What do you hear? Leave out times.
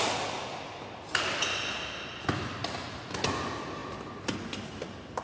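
Badminton rally.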